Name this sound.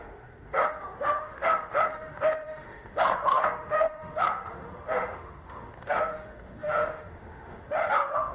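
dog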